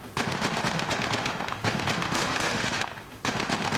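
SA80 assault rifles firing rapidly, a dense string of shots from more than one gun. The firing breaks briefly just after the start and again about three seconds in.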